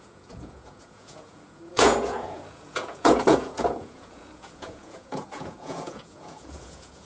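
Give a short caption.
Nail gun firing nails through slider rails into plywood.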